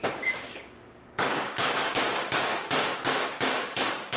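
Hammer blows on a steel plate: one strike, then a rapid steady run of about a dozen blows at roughly four a second, each with a short metallic ring. It is the sound of hammering the cut steel mounting plate into shape.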